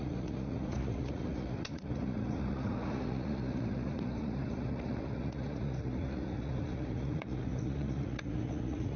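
Motorcycle engine running steadily while riding at a cruise, with wind and road rush, and a few sharp clicks.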